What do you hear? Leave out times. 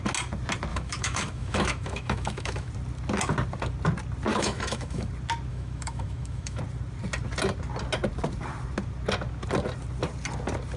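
Irregular clicks, knocks and rattles of the plastic air filter box of a Honda Civic being handled and fitted back together.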